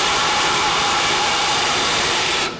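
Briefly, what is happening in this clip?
Bandsaw cutting through 18-gauge sheet metal.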